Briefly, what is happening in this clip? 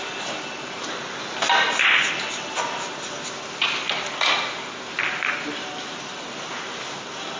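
Billiard hall ambience: a dozen or so scattered sharp clicks and knocks over low room noise and faint murmur.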